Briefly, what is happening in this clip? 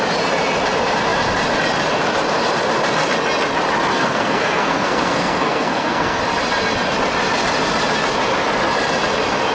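Freight cars rolling past close by: the steady, loud rumble and clatter of steel wheels running on the rails as car after car goes by.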